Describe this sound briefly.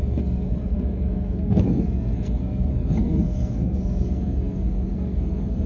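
Car driving on the highway, heard from inside the cabin: a steady low rumble of engine and tyres on the road.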